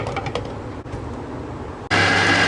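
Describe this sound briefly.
Electric blender motor running steadily at full speed, grinding shallots and garlic into paste.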